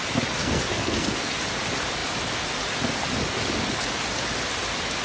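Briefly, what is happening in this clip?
Steady heavy rain with deep rolling thunder.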